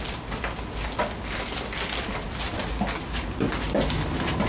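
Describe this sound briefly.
A brush spreading a wet finish over a wooden surfboard deck: many soft, irregular clicks and ticks of the bristles on the wet wood, with a few sharper taps.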